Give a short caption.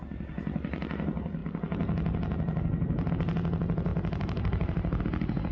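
Boeing CH-47 Chinook tandem-rotor helicopter flying by, its rotors' rapid, even blade slap over a steady low hum.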